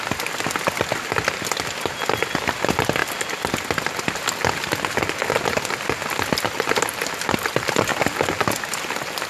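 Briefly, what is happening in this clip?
Rain falling on broad wet leaves and a shallow puddle.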